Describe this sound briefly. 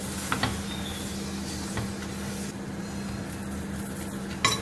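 A spatula tapping and scraping against a nonstick frying pan at irregular intervals as a paratha is pressed and turned, over a steady low hum.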